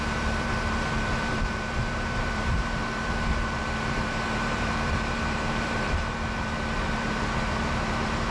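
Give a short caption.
A 1988 Carrier Round One heat pump starting up in cool mode.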